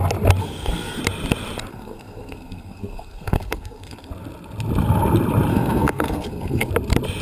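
A scuba diver breathing through a regulator, heard underwater: a bubbling rumble of exhaled air at the start and again about four and a half seconds in, a thinner hiss of inhaling between them and near the end, with a scatter of sharp clicks.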